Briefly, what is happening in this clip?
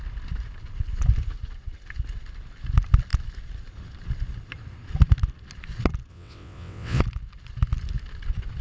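A YT Tues downhill mountain bike at speed on a dirt trail: tyres rolling over dirt and rocks, the bike rattling, and frequent sharp knocks as it hits roots and bumps. Wind rumbles on the microphone under it all.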